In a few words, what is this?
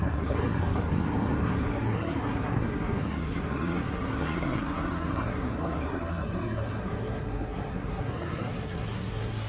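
aircraft engine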